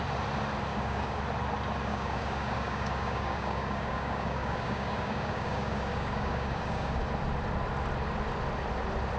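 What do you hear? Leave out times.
Shantui crawler bulldozer's diesel engine running steadily under load as it pushes a blade-full of earth, with the rattle of its steel tracks.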